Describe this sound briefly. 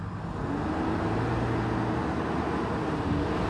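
Blue Bird Vision school bus engine accelerating as the bus pulls away and passes close by.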